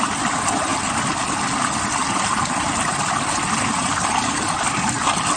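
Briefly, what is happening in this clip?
A stream rushing over rocks: a steady, unbroken rush of water.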